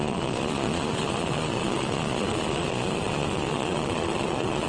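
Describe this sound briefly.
Freight train of loaded flat wagons rolling past at speed: a loud, steady rush of wheels on rail.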